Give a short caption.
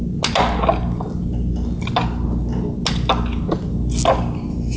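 Flathead screwdriver prying up the metal locking tabs on a nut: scattered sharp metallic clicks and taps, about eight in all, over a steady low hum.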